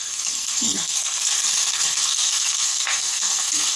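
Black mushrooms sizzling as they fry in a wok on a gas stove, being stirred, the sizzle growing louder about a second in. A couple of sharp clicks near the end come from the stirring utensil against the pan.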